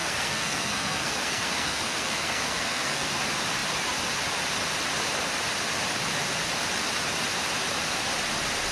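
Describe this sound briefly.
Steady rushing roar of Brooks Falls, a low waterfall with white-water rapids below it on the Brooks River.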